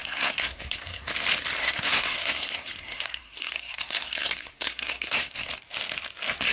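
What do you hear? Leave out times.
A courier parcel's packaging being torn open and handled: crinkling and rustling with short tearing sounds, coming and going irregularly.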